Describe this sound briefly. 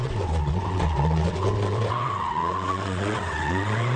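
Turbocharged AP-engined Chevrolet Chevette drift car heard from inside the cabin.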